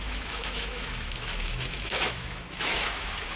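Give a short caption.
Plastic packing wrap rustling and crinkling as it is cut and pulled away by hand with a small blade.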